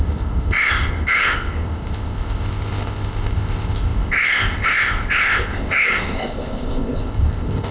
Seraing, Belgique - Crow
We are eating on the furnaces of the abandoned coke plant. A crow is looking to our bread and is asking us, in aim to have some of it.